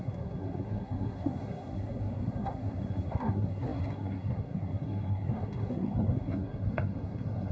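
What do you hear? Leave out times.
Hidromek HMK 500LC excavator's diesel engine running steadily under hydraulic load as the machine swings and empties a bucket of soil into a dump truck.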